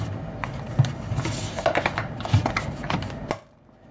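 Light plastic clicks and rustling as a three-pin mains plug and its cable are handled and pushed into an extension board, with one sharper click near the end before the sound cuts out to silence.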